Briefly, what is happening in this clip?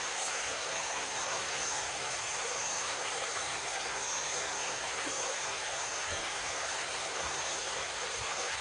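Steady rush of a running stream.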